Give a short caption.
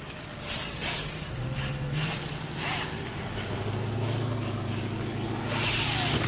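A 1/10-scale Redcat Gen8 Scout II RC truck with a Fuze 5800kV brushless motor whines up and down in pitch as it accelerates and slows in bursts. Its tyres spray and crunch over loose gravel and shell.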